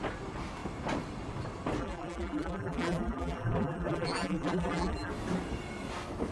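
Steam-hauled passenger coaches rolling slowly past, their wheels knocking irregularly over rail joints, with a brief high squeak about three and a half seconds in.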